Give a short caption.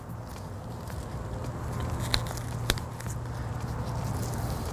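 Preformed splice-shunt rods being split and worked around a stranded conductor by gloved hands: low rustling and handling noise.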